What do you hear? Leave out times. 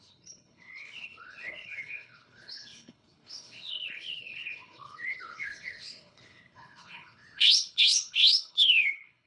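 Greater green leafbird (cucak ijo) singing loud, varied phrases.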